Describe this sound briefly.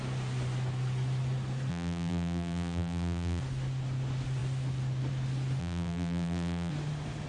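Four-stroke outboard motor running at speed, pushing a skiff on plane. Its engine note climbs slowly.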